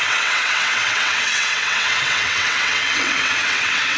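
HO-scale model trains running on the layout's track: a steady rushing whir of wheels on rails, with faint voices in the background near the end.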